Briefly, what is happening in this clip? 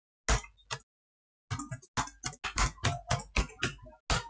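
Computer keyboard keys being typed: two lone key clicks.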